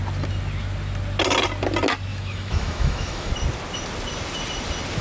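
A knife scraping and cutting ribbon fish on a metal platter: two short scrapes about a second in. A few soft knocks follow.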